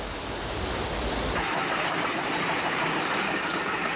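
A steady rumble, like a moving vehicle, that gives way about one and a half seconds in to a thinner hiss with faint clicks.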